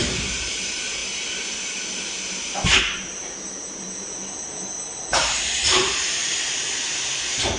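Automatic bottle-filling machine running, with a steady hiss and a high whine. Five short, sharp bursts of hiss come from its air-driven parts as it works through a filling cycle.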